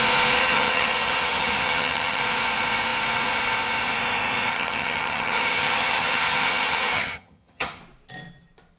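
Philips food processor motor running steadily with a whine, churning a thick paste of dates, hazelnuts, cacao and almond milk. It cuts out about three-quarters of the way through, followed by a few light clicks and knocks.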